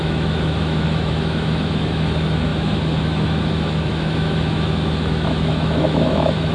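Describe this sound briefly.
Steady low hum of several fixed tones over a faint even hiss.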